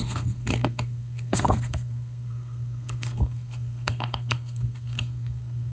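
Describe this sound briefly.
Pages of a glossy photo booklet being turned and handled by hand: irregular paper rustles and soft clicks.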